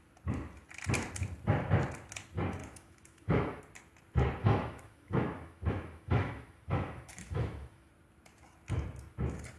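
Plastic blind bag being tugged and twisted by hand as it is torn open: a run of short, dull thuds and rustles about two a second, quieter for a moment a little before the end.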